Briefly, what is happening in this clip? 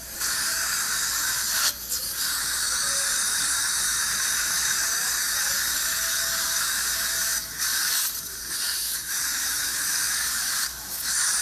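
Surgical suction aspirator hissing steadily as it draws fluid from the mouth, with several brief breaks.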